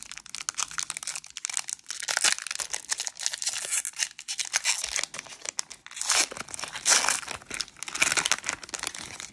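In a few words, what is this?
card pack wrapper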